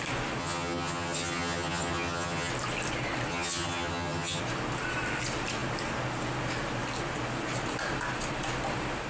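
Fingers mixing water-soaked leftover rice in a steel bowl: faint wet squishes and scattered light clicks over a low steady hum, with a slightly louder rustle near the end.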